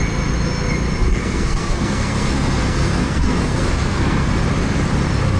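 Motorcycle engine running steadily while riding, a low rumble mixed with wind and road noise; a brief louder thud about three and a half seconds in.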